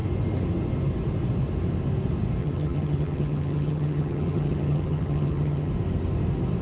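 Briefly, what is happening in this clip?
Steady cabin noise inside a Boeing 717-200 climbing out after takeoff: the drone of its two tail-mounted Rolls-Royce BR715 turbofans and rushing air, with a few faint steady whine tones over it.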